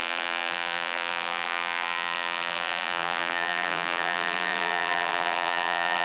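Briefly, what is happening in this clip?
Stock car's V8 engine running hard at speed, heard from inside the cockpit over steady wind and road noise. The engine pitch drifts slowly up and down through the lap.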